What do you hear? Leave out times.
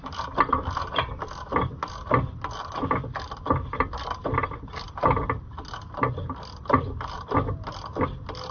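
A socket ratchet clicking in repeated short strokes as the air-cooled single-cylinder engine of a 1980 Harley-Davidson golf cart is turned over by hand. The engine is stiff and dry and has just been oiled to free it up.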